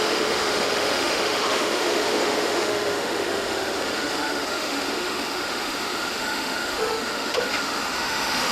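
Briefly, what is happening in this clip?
Diesel engines of a New Holland excavator and a Claas tractor running steadily as they load soil, the engine pitch drifting up and down.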